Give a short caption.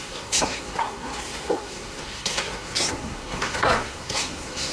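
Scattered light knocks and clatter of objects being handled in a room, irregular.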